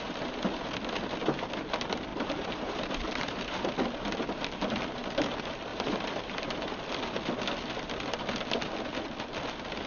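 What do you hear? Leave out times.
Steady rain tapping on window glass, heard from inside: a dense, even hiss of drops with many small ticks.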